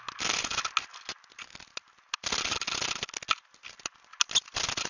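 Quarters being hand-rolled: coins scraping and clinking on a wooden desk as they are fed through a plastic funnel into a paper coin wrapper, with a run of quick rubbing and many sharp clicks.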